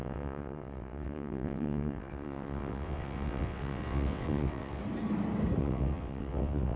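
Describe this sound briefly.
Twisted Colossus roller coaster train, an RMC hybrid with steel track on a wooden structure, rumbling along the track.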